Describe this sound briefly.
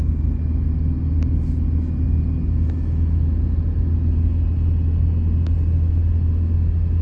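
Steady low rumble of a car driving, heard from inside the cabin: engine and road noise at an even pace.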